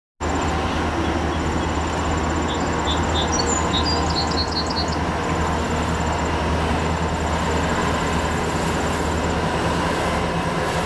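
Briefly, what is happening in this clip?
Norfolk Southern diesel freight locomotives and their train rolling across a stone arch bridge.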